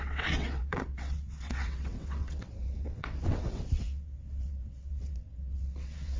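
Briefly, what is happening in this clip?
A fluffy toy brushing and scraping against the phone's microphone.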